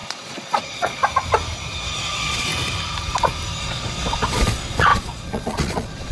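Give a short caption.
Domestic chickens, hens and roosters, clucking in short, scattered calls.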